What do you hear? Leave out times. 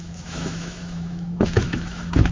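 Footsteps and knocks on the debris-strewn floorboards of a burned-out building.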